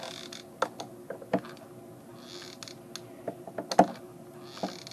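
Small craft items being handled on a work surface: scattered light clicks and taps, with one louder knock about four seconds in.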